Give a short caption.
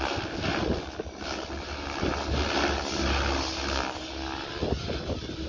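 Specter 700 radio-controlled helicopter flying aerobatics. Its main rotor blades swish and its drive whines, the pitch rising and falling again and again as the rotor is loaded and unloaded through the manoeuvres.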